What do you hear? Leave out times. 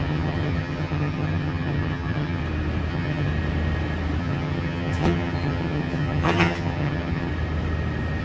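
Peterbilt 320 front-loader garbage truck idling steadily.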